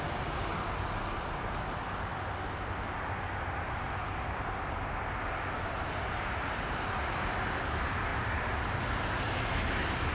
Colorado Springs, CO, USA - Under Snow: I-25 Pedestrian Bridge
Recorded with a pair of DPA 4060s and a Marantz PMD661.